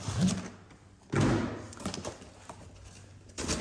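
Cardboard boxes and packages being shifted and set down on a wooden workbench: a few knocks and scuffs, the loudest a thud about one and a half seconds in.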